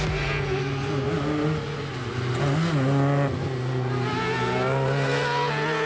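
Suzuki Swift's four-cylinder engine running at high revs under load through a slalom, the revs dipping and picking up again briefly twice as the driver lifts between turns.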